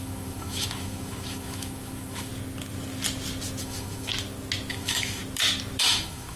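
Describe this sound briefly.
Clear tape and cardstock being handled while taping paper pieces together from behind.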